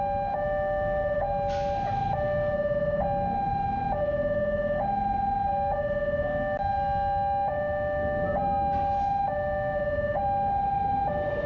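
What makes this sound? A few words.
crossing siren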